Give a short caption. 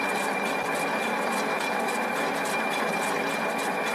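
Centre lathe running at a slow spindle speed for thread cutting: a faint, steady mechanical hiss with a thin steady whine and fine ticking.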